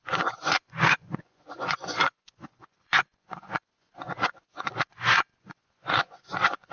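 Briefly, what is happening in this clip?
Wooden balls clacking against each other and against a wooden spoon and bowl as they are scooped up, and knocking into wooden cups as they are dropped in. They make an irregular string of short, sharp wooden knocks and scrapes.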